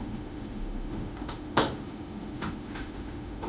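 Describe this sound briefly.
Pencil scratching across sketchbook paper in short irregular strokes.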